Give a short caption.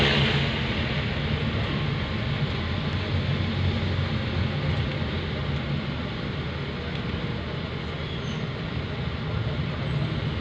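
Engine and road noise of a moving vehicle, heard from inside it.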